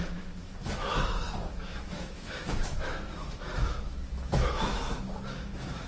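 A man breathing hard and blowing out forcefully while doing burpees. Thuds of hands and feet landing on the exercise mat come about every two seconds.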